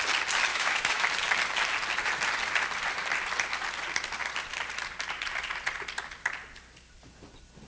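Audience applauding, the clapping fading steadily and dying away about six and a half seconds in.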